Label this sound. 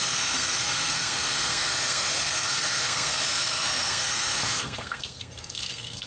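faucet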